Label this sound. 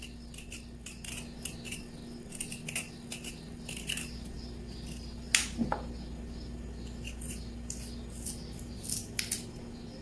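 knife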